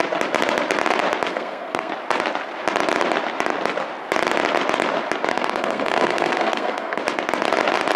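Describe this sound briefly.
Aerial fireworks display.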